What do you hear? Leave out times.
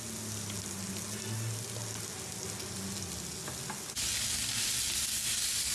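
Ground pork frying in a non-stick pan with onions and spices, sizzling steadily as it is stirred and broken up with a spatula.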